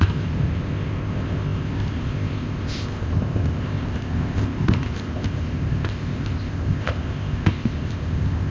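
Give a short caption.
Basketball bouncing on an asphalt court.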